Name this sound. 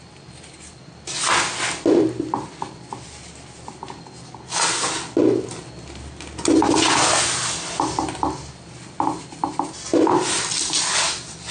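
baking soda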